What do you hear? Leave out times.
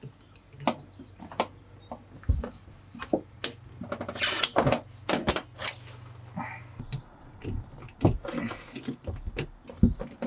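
Irregular clicks, knocks and scrapes of hand plumbing work: brass fittings and a ball valve being screwed onto a plastic water tank, and clear braided vinyl tubing being handled against a sheet-metal floor.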